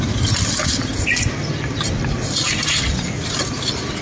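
Banana leaves and stalk rustling and crackling as a macaque clambers over the plant, in a few short bursts about half a second in and again near three seconds, over a low background rumble.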